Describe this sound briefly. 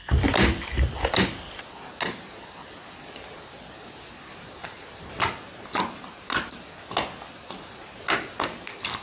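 Slime being worked.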